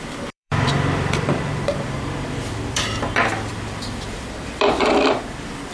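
Stainless-steel mixer-grinder jar being handled and opened: scattered clinks and scrapes of steel, the loudest knock about four and a half seconds in, over a faint low hum.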